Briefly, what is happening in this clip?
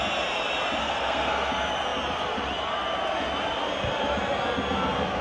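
Football stadium crowd noise from a match broadcast.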